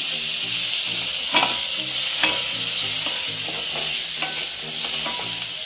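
Diced onion and green capsicum sizzling in butter in a nonstick pan, with a steady frying hiss. A wooden spatula stirring them gives repeated short scrapes and taps against the pan.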